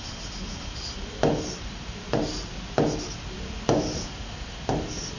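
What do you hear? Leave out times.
Marker pen drawing on a whiteboard.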